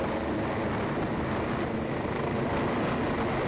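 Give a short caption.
Rescue helicopter hovering close overhead, its rotor and engines running loud and steady, with a few held engine tones under the rotor noise.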